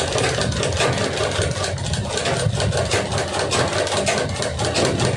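Black Sandeep domestic sewing machine stitching through woven plastic rice-sack fabric: a fast, steady clatter of needle strokes that eases off at the very end.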